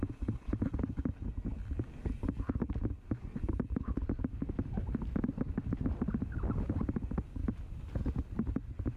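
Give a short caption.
Mountain bike riding fast down a dirt singletrack: heavy wind rumble on the camera's microphone over a dense run of rapid clicks and rattles from the bike jolting over the trail.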